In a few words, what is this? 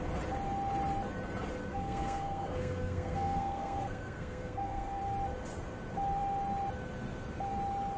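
warning signal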